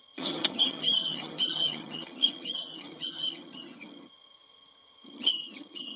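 Small rodent squeaking: short, high-pitched chirps about two to three a second. They come in a run of about ten, then a pause of about a second, then three more.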